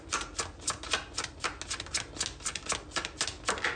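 Tarot deck being shuffled by hand: a steady run of crisp card clicks, about four or five a second, with one louder snap near the end as a card comes out of the deck.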